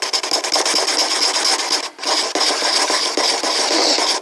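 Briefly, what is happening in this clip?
Wooden craft stick stirring washable paint and Floetrol pouring medium in a paper cup, scraping against the cup in quick strokes.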